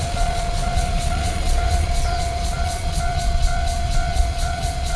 Zhonghua Rd., Hualien City - Train traveling through
In large trees, Traffic Sound, Cicadas sound, Train traveling through